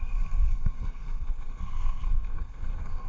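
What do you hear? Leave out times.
Electric mountain bike riding fast down a rough dirt trail: a continuous low rumble of tyres and air over the camera, with frequent knocks and rattles as the bike hits bumps, and a faint steady whine underneath.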